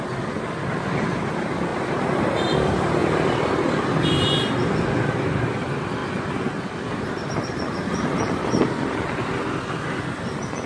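Steady road traffic, mostly motorbikes and cars going past, as a continuous rush of engine and tyre noise. A few short high-pitched beeps or chirps cut through it, the clearest about four seconds in.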